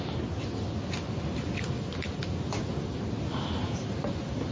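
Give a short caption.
Scattered sharp clicks and light metallic taps of camp kitchenware being handled as ground coffee is tapped into a stainless steel sierra cup.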